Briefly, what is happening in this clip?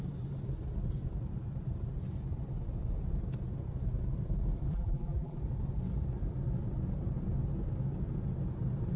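Steady low rumble of a car driving on a highway, heard from inside the cabin.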